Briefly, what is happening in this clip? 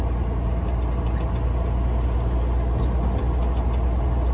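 Semi-truck engine and road noise heard inside the cab while cruising on a highway: a steady low drone that holds even throughout.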